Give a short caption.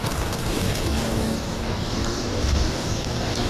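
Landing-gear wheels of a large model airliner rolling over rough asphalt as it is towed by hand.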